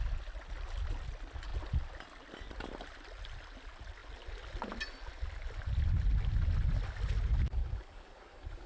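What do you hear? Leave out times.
Shallow stream running and trickling over rocks.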